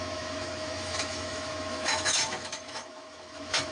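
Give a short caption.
Steady electrical hum from a stick welder in a small shop, with irregular sharp metallic knocks and clinks as 1/8-inch steel plates are handled and tapped into place.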